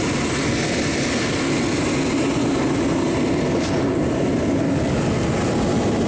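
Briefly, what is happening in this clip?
Salamander forced-air heater running steadily, its fan and burner making a loud, even rush of noise as it blows heat onto a frozen hot water pipe to thaw it.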